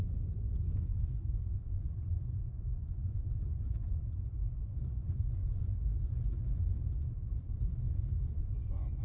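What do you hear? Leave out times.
Steady low rumble of a car's engine and tyres on a snow-covered road, heard from inside the moving car.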